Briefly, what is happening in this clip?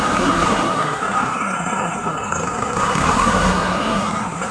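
JCB backhoe loader's diesel engine running steadily.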